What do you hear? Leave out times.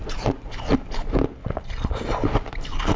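Close-miked biting and chewing of a block of frozen ice: dense, crisp crunching, with many cracks in quick succession.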